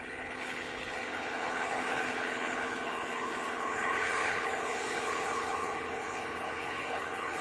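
Paramotor engine and propeller droning steadily, swelling a little about halfway through.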